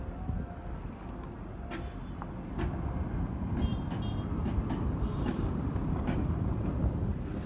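Steady low road and wind noise of a moving vehicle on the microphone, growing louder about three seconds in, with a few light clicks.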